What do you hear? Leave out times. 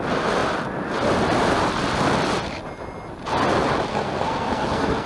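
Wind rushing over the microphone of a camera flying with a paraglider, swelling and easing in several gusts.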